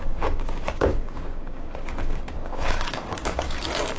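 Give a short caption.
A hockey-card hobby box being opened by hand: shrink-wrap plastic crinkling.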